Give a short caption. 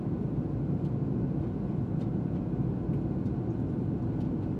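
Steady hum and rush inside the cabin of a standing E2-series Nagano Shinkansen train, its ventilation and onboard equipment running while it waits at the platform.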